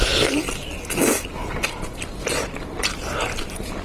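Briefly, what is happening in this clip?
Close-miked eating: biting into, tearing and chewing braised lamb leg meat, a continuous run of short sharp bites and chewing sounds.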